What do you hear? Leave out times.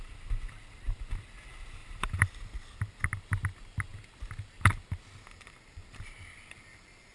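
Snowboard scraping and sliding over wet slushy snow, with a string of sharp clicks and knocks from the board and gear.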